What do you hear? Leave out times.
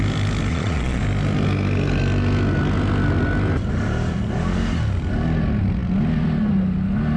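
CFMOTO ATV on Camso snow tracks, engine running under steady throttle with the hiss and rumble of the tracks.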